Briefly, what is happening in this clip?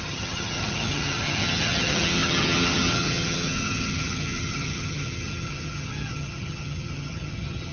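A motor vehicle passing by.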